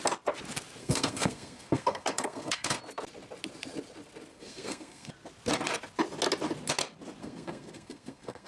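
Irregular metallic clinks, taps and rattles of hand tools and loose nuts and washers as engine mount nuts are worked off their studs on the snowmobile's motor mount rail.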